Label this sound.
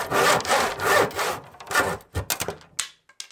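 hand saw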